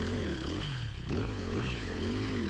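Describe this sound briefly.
Enduro dirt bike engines revving up and down in quick, uneven bursts, the two-stroke KTM 300 EXC among them, with clatter and scraping over rough ground. The engine sound changes abruptly a few times, as different bikes take over.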